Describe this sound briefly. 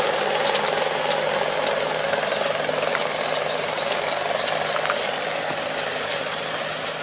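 Farm tractor engine running steadily, fading slowly as the distance grows, with scattered light clicks and rattles.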